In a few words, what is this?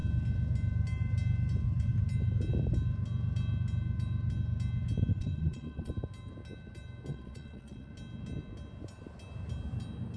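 crossing bell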